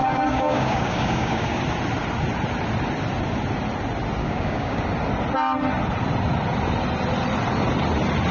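Lorry horn tooting: three quick short beeps right at the start, then one louder blast a little over halfway through, over the steady running of lorry engines and traffic.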